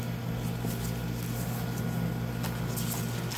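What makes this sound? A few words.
book pages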